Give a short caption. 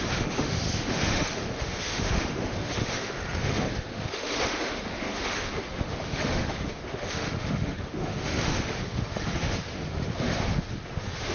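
River water rushing and rippling in a fast, fairly high flow around a wading angler, with wind buffeting the microphone in irregular gusts.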